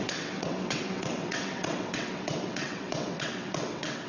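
Two blacksmiths hammering glowing iron on an anvil, a steady run of sharp metal blows about three a second.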